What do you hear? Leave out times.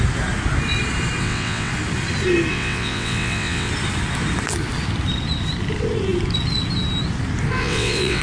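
Steady low rumble of wind and distant city noise, with scattered short bird chirps and calls throughout.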